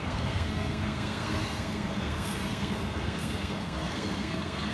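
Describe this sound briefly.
Florida East Coast freight cars (autoracks, tank cars and double-stack intermodal cars) rolling steadily past: a continuous rumble and clatter of steel wheels on the rails.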